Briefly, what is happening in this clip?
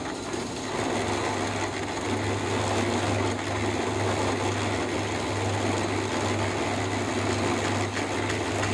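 Electric drum concrete mixer running steadily, its motor humming while the drum churns a wet cement mix, with scattered light knocks and scraping.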